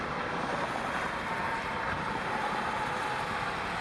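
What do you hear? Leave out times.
Steady interstate traffic noise from cars and semi trucks passing below: a continuous rush of tyres and engines.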